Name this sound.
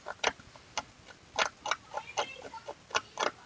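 scraper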